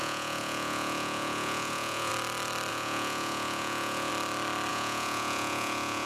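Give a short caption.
Off-road truck's engine revving hard under heavy load as it ploughs through deep mud.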